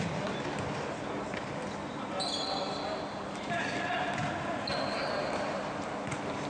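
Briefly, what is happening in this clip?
Futsal being played in a large indoor hall: the ball kicked and bouncing on the court.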